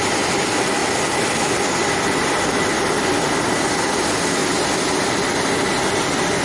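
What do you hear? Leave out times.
Industrial bubble washing machine for vegetables running: a steady, loud rushing noise with a thin, steady high whine.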